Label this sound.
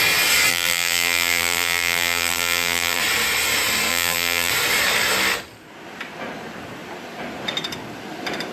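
hand tool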